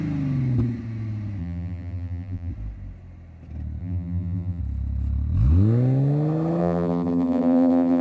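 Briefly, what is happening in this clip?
Audi A6 3.0 TFSI supercharged V6 through a Supersport duplex sport rear muffler, revved.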